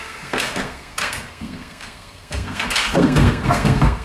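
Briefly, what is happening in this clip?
Irregular knocks and clatter of a timber board being handled against a wall.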